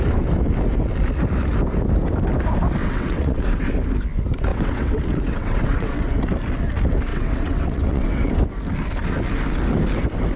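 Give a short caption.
Mountain bike rolling fast on a dry dirt trail: steady wind rush on the camera microphone over tyre noise, with frequent rattles and knocks from the bike over bumps.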